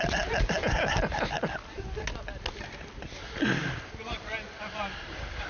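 Men laughing and talking, dying away, then two sharp knocks about half a second apart, followed by a brief faint voice.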